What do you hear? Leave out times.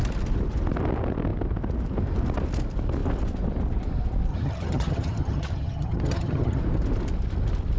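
Santa Cruz Bronson mountain bike ridden fast down a dirt trail: wind rumbling on the microphone, with the tyres, chain and frame clattering in quick irregular knocks over rough ground.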